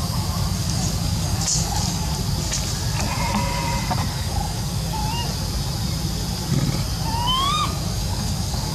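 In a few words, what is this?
monkey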